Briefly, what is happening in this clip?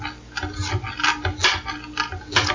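Kitchen knife slicing a carrot on a cutting board: a run of irregular knocks as the blade meets the board, a few sharper than the rest.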